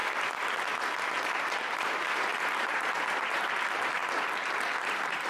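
Audience applauding, a steady mass of many hands clapping that fades out near the end.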